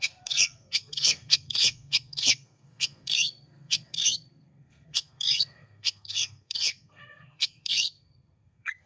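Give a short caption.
Long-tailed shrike (cendet) singing.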